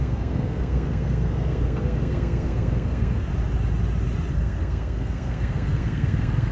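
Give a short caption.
Twin-engine jet airliner taking off, its engines at takeoff thrust.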